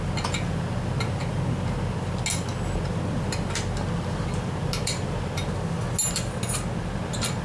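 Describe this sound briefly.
Hammer blows and metal clinks on a steel bearing mold fixture as it is worked loose from a freshly poured babbitt bearing.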